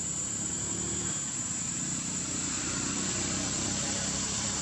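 A steady low engine drone, like a motor vehicle running close by, under a constant high-pitched whine, growing slightly louder about halfway through.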